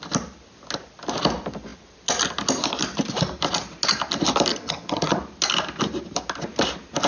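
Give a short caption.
Brass .380 ACP cartridges being pressed one after another into a Smith & Wesson Bodyguard 2.0 magazine through an orange PETG plastic speedloader: a long, irregular run of sharp clicks and clacks of cartridge, magazine and plastic loader.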